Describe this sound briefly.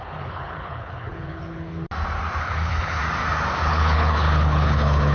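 Porsche 911 (996) flat-six engine under power as the car drives past on the track. The engine note climbs steadily in pitch and grows louder.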